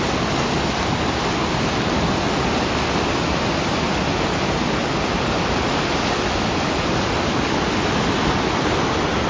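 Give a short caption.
Guadiana river in heavy flood rushing steadily past the bridge piers, an even, unbroken rush of water with no lulls.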